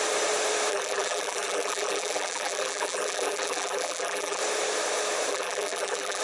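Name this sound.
white noise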